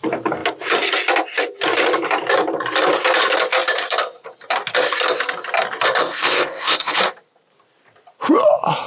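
Busy clattering and knocking of tools and gear being handled, which stops suddenly about three-quarters of the way in. A brief squeal with a bending pitch comes shortly before the end.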